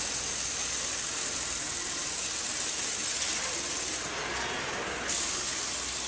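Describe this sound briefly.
Reverse alarm beeping over a running forklift engine while the forklift tows a fire ladder truck by chain.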